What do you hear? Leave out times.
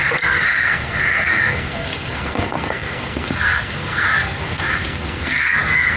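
Birds calling outdoors: short calls repeated again and again, with longer chattering runs.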